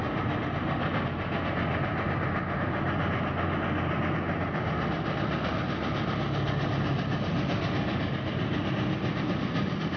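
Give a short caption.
Reading & Northern 425, a 4-6-2 Pacific steam locomotive, running toward the listener with its passenger train: a steady rumble of the engine and rolling cars that grows gradually louder as it nears.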